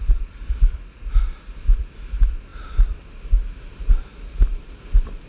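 Footsteps walking on sand, heard as low thuds a little under twice a second through a body-worn camera.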